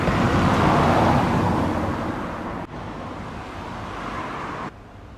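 Road traffic: a car passing close by, swelling to its loudest about a second in and fading away, then a quieter traffic hum that drops off suddenly twice.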